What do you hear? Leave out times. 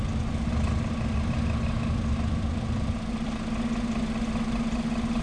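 Scania bus's diesel engine idling with a steady low drone.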